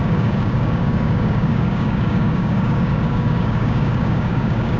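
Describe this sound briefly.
Universal U650 tractor's four-cylinder diesel running steadily under load, driving a tractor-mounted Zmaj-Zemun 223 corn picker through its PTO shaft as it takes in cornstalks. A steady high whine sits over the engine throughout.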